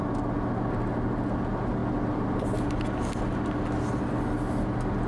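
Steady motor-vehicle hum, a low constant drone with no rise or fall in pitch, like a car running.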